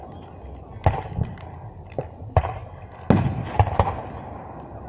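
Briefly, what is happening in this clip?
Aerial fireworks bursting in the sky: a string of about nine sharp bangs, each trailing off in a rolling echo.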